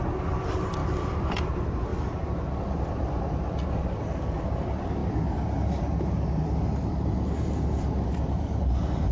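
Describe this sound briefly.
Caterpillar diesel engine of a Ford 8000 water truck idling steadily.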